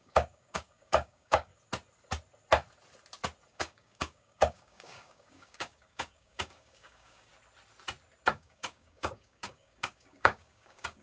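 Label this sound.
knife chopping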